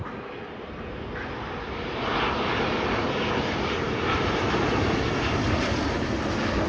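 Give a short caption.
Jet airliner on final approach passing close overhead.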